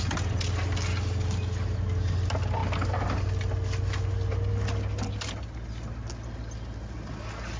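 Toyota LandCruiser 200 series crawling down a narrow overgrown bush track, heard from inside the cabin: a steady low engine and drivetrain rumble with branches scratching and snapping against the bodywork in scattered sharp clicks. The rumble drops in level a little past halfway.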